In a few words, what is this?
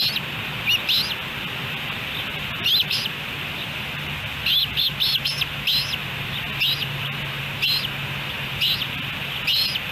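osprey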